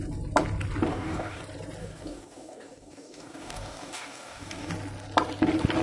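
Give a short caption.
Kitchen handling sounds: several sharp knocks and clatters of a plastic bowl and utensils against the stove and pan, over a steady rushing noise.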